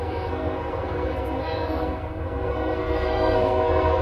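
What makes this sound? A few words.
train horn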